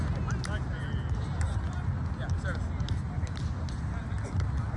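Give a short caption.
Outdoor beach volleyball sounds: distant voices of players on the courts and a steady low rumble, with scattered sharp knocks.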